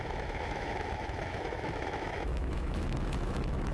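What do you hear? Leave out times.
Atlas V rocket's RD-180 first-stage engine at liftoff. It starts as a low rumble with a sharp bang.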